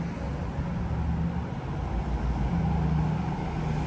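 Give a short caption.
Street traffic.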